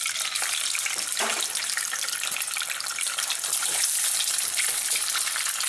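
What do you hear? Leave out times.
Eggs frying in hot oil in a nonstick wok, a steady crackling sizzle, while a spatula and ladle stir and scrape them around the pan.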